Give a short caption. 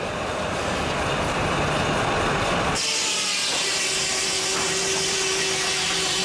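Steam-driven antique sawmill's circular saw cutting through a log.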